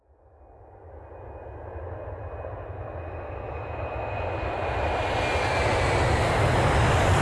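Jet aircraft engine noise starting about a third of half a second in and swelling steadily louder, a roar over a heavy low rumble with a faint high whine that slides slightly down in pitch.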